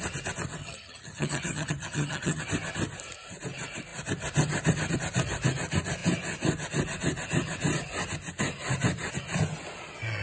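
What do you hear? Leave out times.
Hand brush scrubbing carpet pile in rapid back-and-forth strokes, agitating a paint-removing solution into paint spots by hand.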